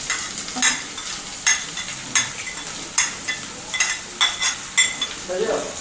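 Sliced onions going into hot oil and cumin in a kadhai, sizzling steadily, with about a dozen sharp irregular clicks of a spatula scraping and tapping the onions off a ceramic plate.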